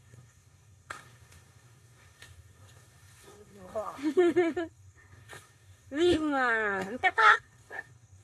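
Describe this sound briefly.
A dodos, a chisel blade on a long pole, chopping into the stalk of an oil palm fruit bunch.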